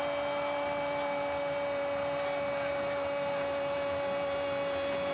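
Football stadium crowd noise after a goal, a steady wash of cheering, overlaid by a loud steady hum that holds one pitch without change.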